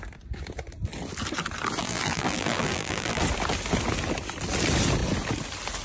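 Footsteps crunching in snow, then from about a second and a half in a continuous crinkling rustle of greenhouse plastic film that grows louder and eases off near the end.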